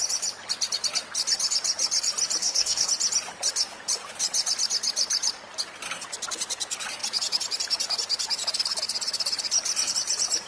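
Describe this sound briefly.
Olive-backed sunbird calling in rapid, high-pitched twittering runs broken by short pauses, as a lure recording played to prompt a sunbird to sing.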